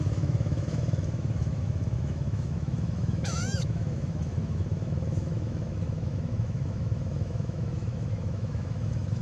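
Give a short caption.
Infant long-tailed macaques squealing.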